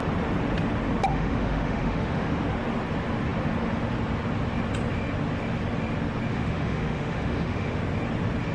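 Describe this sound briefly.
Steady outdoor traffic and engine noise at a gas station forecourt, with a low hum.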